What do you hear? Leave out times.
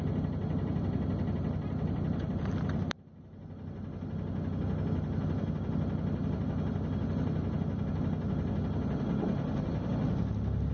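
Vehicle engine idling, heard from inside the cabin as a steady low hum.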